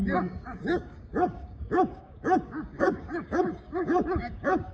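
Belgian Malinois barking in a rapid, steady run of about three barks a second.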